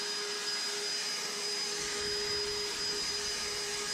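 Battery-powered EGO backpack leaf blower running steadily: a rush of air over a constant electric motor whine.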